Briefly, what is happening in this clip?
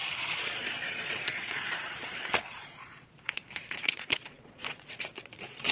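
Diamond sharpening stone (ALDIM 14/10) stroked along the edge of a VG-10 blade held in a guided sharpening system, a scratchy rasp.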